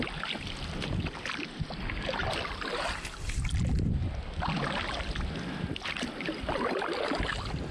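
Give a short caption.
A paddle dipping and pulling through shallow water as a small boat is rowed along: repeated swishing, splashing strokes at an uneven pace.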